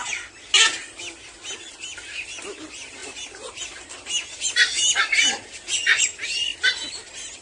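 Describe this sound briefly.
Birds calling on and off.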